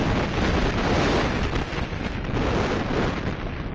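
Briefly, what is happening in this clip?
Loud wind buffeting the microphone of a 360° camera on a moving car.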